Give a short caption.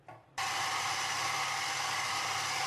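Electric mini food chopper running, mincing raw chicken breast pieces: a short knock.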